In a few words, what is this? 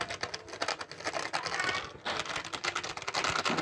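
plastic packet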